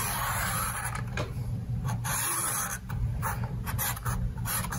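Felt-tip marker drawing on a paper plate: the faint rub of the tip across the paper, one longer stroke at first, then a string of short strokes.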